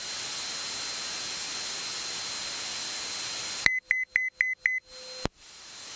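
Steady radio hiss in the aircraft headset audio for about four seconds, cut by a click. Five quick high beeps follow, about four a second, then a short lower tone that ends in a click.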